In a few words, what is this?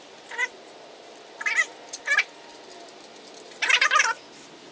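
animal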